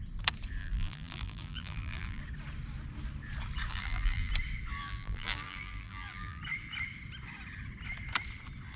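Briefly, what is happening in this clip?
Birds calling across the water over a steady high-pitched whine, with about five sharp clicks spread through.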